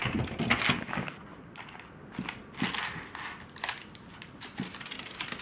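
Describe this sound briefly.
Crinkle toy crackling and rustling in irregular bursts as kittens bat and chase it.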